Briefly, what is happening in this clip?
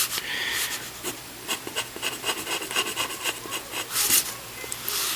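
Mechanical pencil scratching on drawing paper in a run of quick, irregular strokes as a sketch is drawn.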